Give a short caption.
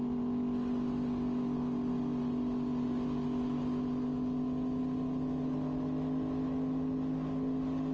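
Car engine running at steady revs, the note creeping slightly higher.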